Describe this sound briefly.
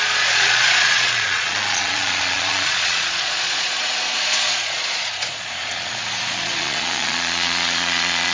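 Off-road 4x4's engine held at raised revs while its bumper winch pulls it forward.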